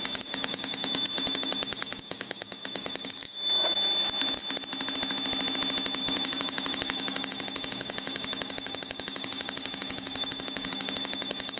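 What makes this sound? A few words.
anvil hammering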